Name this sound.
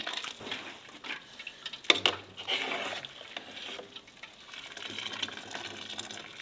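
water pouring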